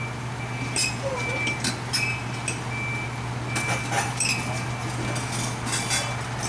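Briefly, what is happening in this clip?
Kobelco hydraulic excavator's diesel engine running steadily as its steel crawler tracks clank and knock over the rails.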